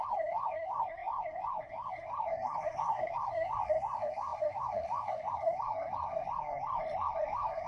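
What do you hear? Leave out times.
An emergency vehicle's siren in a rapid yelp.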